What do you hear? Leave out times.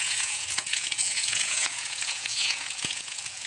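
Leftover rice stir-frying in a wok: a steady sizzling hiss, with a metal spatula repeatedly scraping and clicking against the pan as the rice is tossed.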